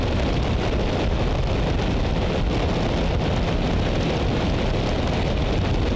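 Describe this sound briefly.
Gas turbine engine of a Sanger catamaran race boat running under way: a loud, steady rush with a thin, high, steady whine over it, mixed with wind on the microphone.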